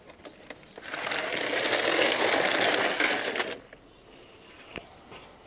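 A cracked plastic bucket full of dried grass and hard soil is dragged across a concrete roof. It makes a loud, rasping scrape that lasts nearly three seconds, followed by a few light knocks as it is set down.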